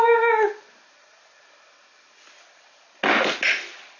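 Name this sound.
typewriter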